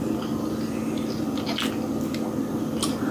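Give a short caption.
A person chewing a mouthful of Impossible Whopper burger, faint and soft.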